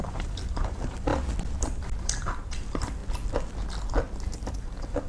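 Close-up chewing and biting of crispy fried fish and its crisp fried flakes: irregular crunches and crackles, with a steady low hum underneath.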